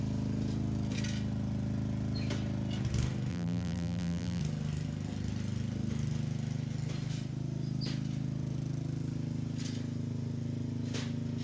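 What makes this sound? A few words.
lawn aerator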